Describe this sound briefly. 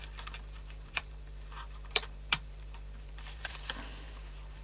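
Light clicks and taps of small plastic parts being handled and fitted as a Sanyo M-G95 cassette Walkman is reassembled. The clicks are scattered and irregular.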